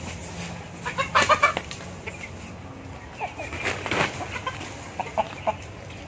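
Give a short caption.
Chickens clucking in short calls, with brief rustling and scraping from hands working substrate in a metal basin.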